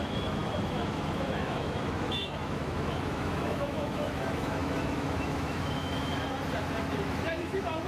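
Busy city street noise: vehicle engines and traffic mixed with people's voices. A steady low drone sets in about halfway through.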